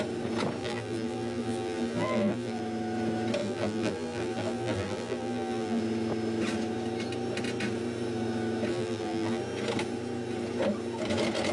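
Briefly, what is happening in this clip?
Backhoe's diesel engine running steadily, heard from inside the cab, its pitch dipping slightly now and then under hydraulic load, with scattered clanks and knocks as the bucket digs.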